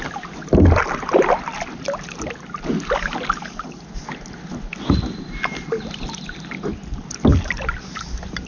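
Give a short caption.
Kayak paddle strokes: the blades swish and splash through the water in an uneven rhythm, with a few sharp knocks.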